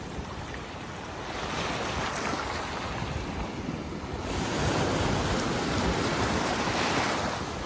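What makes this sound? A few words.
sea waves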